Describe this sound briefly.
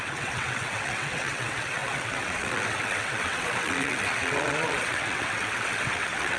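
A vehicle wading through floodwater: the engine hums low and steady under a continuous rush of water being pushed aside and splashing along the vehicle's side.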